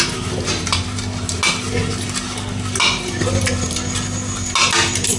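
Peeled boiled eggs rolling and tapping against a steel bowl as it is swirled to coat them in spice powder: about half a dozen faint, light clicks spread unevenly over several seconds.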